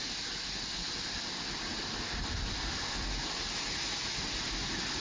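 Gusty wind blowing steadily: an even rushing hiss with a low rumble of wind on the microphone, swelling slightly about two and a half seconds in.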